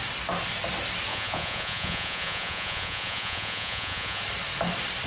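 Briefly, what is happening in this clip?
Chopped onion sizzling in olive oil in a frying pan, with a steady hiss, while a wooden spatula stirs it and knocks against the pan every so often.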